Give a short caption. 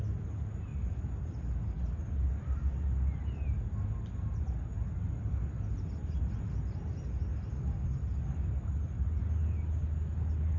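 Evening outdoor ambience: a steady high-pitched drone of insects over a low rumble.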